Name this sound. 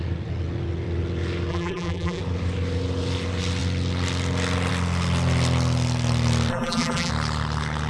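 propeller airplane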